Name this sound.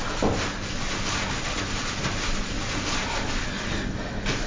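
packaging rustle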